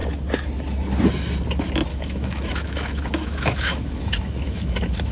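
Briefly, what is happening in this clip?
Close mouth sounds of a person biting into and chewing a chicken teriyaki sub, with short wet clicks and crackles, and the paper wrapper rustling and scraping as it is handled, over a steady low hum.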